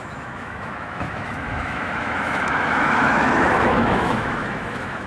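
A car passing by on the road, its noise growing to a peak a little past halfway and then fading away.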